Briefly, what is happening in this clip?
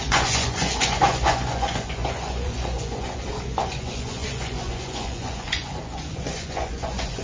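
Close mouth sounds of eating instant cup noodles: slurping, chewing and breathing, with a plastic fork clicking against the cup.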